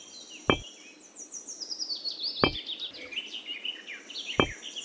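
Birds chirping and trilling steadily in high, falling phrases, with three short sharp clicks about two seconds apart as miniature clay bricks are set down one at a time on the model's sand-covered base.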